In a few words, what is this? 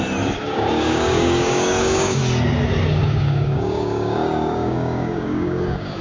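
truck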